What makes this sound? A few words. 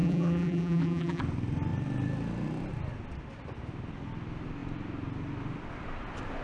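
vehicle engine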